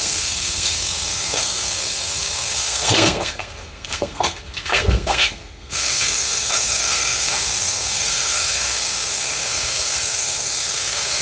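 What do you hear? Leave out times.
Aerosol spray-paint can hissing steadily as paint is sprayed onto a plastic bumper grille.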